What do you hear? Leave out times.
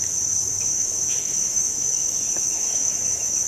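Steady high-pitched insect chorus, the continuous trill of crickets. Occasional faint bird chirps sound over it.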